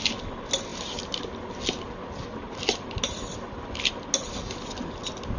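A metal spoon clinking and scraping against a stainless steel bowl while mixing Chinese bhel, sharp clinks at irregular intervals, roughly one or two a second.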